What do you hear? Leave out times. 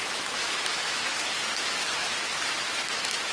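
Steady rain falling: an even hiss of rain with scattered drop ticks.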